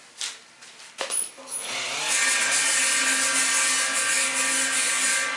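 Handheld pneumatic rotary tool on a shop air line starting up about two seconds in and running steadily at high speed, its pitch wavering slightly as the load changes. A few light clicks come before it.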